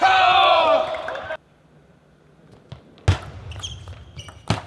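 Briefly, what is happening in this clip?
Table tennis ball clicking off bats and table in rallies.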